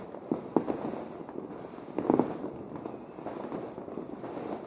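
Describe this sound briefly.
Fireworks and firecrackers going off non-stop in every direction: a dense, unbroken string of sharp bangs and crackles that sound like gunshots, with a few faint falling whistles among them.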